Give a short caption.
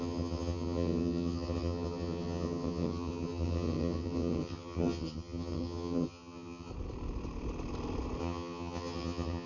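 1996 Kawasaki KX250 single-cylinder two-stroke dirt bike engine with an FMF Gnarly expansion-chamber exhaust, ridden hard: its revs rise and fall over and over as the throttle is worked, with a few brief drops where the throttle is shut.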